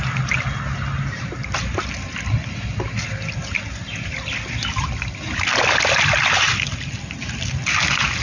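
Wet fishing net being hauled out of the water, with trickling and dripping water and small ticks. About five and a half seconds in there is a louder splashing rush lasting about a second, and a shorter one near the end.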